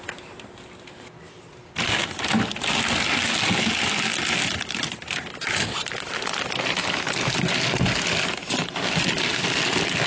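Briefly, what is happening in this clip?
A plastic bag crinkling and rustling as it is handled, with scattered knocks.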